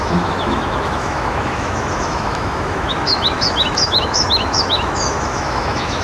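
Small birds chirping, with a quick run of short high chirps about three seconds in, over a steady background hiss of woodland ambience.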